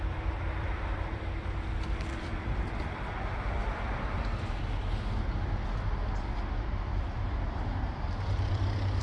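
Steady low rumble of an idling diesel truck engine.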